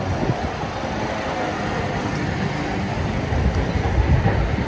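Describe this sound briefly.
Town street ambience.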